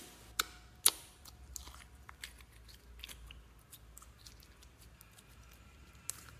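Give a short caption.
Slime being handled by hand in a clear plastic storage bin, with a round plastic slime pot opened and emptied: irregular sharp clicks, taps and snaps.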